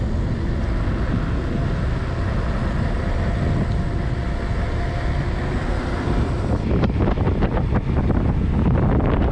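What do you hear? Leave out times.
Mountain bike riding on asphalt: wind buffeting the microphone and the tyres rolling make a steady low rumble, with a faint hum that slowly rises in pitch as speed builds.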